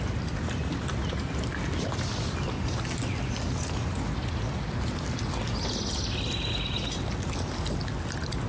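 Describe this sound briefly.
Baby raccoons eating applesauce from a saucer: faint wet lapping and smacking with many small clicks of claws and snouts on the dish.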